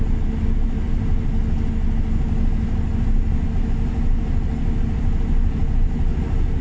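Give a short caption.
Scania OmniLink articulated city bus on the move, heard on board: a steady engine drone over a loud road rumble.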